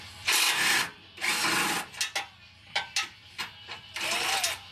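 Handheld cordless power tool with a 5/8-inch deep-well socket, run in three short bursts on the crossmember-to-transmission bolts, with a few sharp clicks in between.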